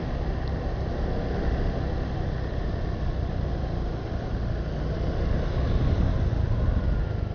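Motor scooter being ridden, heard from a helmet-mounted camera: a steady low rumble of wind on the microphone mixed with engine and road noise.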